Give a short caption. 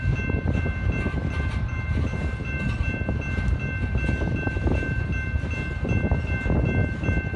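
Long freight train of pipe-loaded flatcars rolling steadily past, its wheels rumbling and clacking on the rails, with wind buffeting the microphone.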